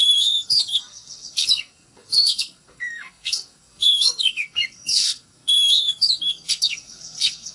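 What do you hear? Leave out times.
Oriental magpie-robin singing.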